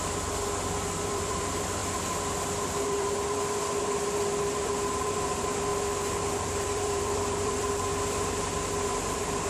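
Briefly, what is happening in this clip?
Water taxi's engine running steadily under way, with water rushing past the hull.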